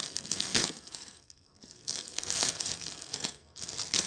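Shiny gift wrapping and plastic crinkling and tearing as a present is unwrapped by hand, in several bursts with two short pauses.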